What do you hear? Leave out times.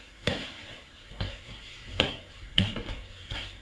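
Soft yeasted dough being kneaded by hand in a plastic bowl.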